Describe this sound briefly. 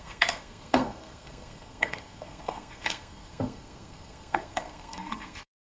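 Metal ladle knocking and scraping against the side of an enamel basin while scooping hot strawberry jam: about ten light, irregular clinks, several with a short ring.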